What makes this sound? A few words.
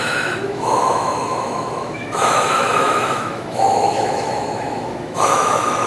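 breathing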